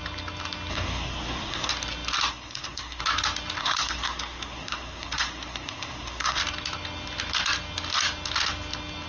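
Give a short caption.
Megaminx puzzle being turned by hand.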